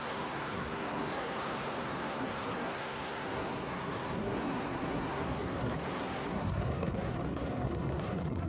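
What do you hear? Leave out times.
Wind rushing over the camera microphone during a skydive descent.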